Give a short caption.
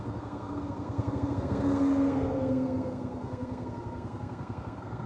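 Royal Enfield Himalayan motorcycle being ridden, its engine running with a fast, even low pulsing and wind noise.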